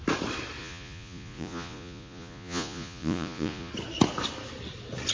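Tennis rally on an indoor court: a string of sharp pops from the ball meeting racquet strings and bouncing on the court, each echoing briefly in the hall. The loudest comes about four seconds in, and a brief high squeak follows near the end.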